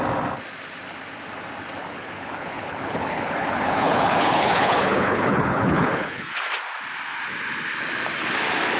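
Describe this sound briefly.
Heavy diesel truck engines running.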